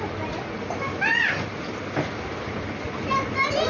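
A caged pet parakeet calling: one shrill arching squawk about a second in, then a run of short chattering notes near the end.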